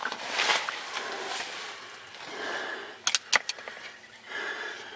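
A hunter's heavy breathing close to the microphone, a breath about every two seconds, with a few sharp clicks about three and a half seconds in.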